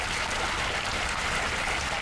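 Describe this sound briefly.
Water from a Coalbrookdale cast-iron tiered fountain's jet spraying and splashing down onto its basins, a steady splashing hiss.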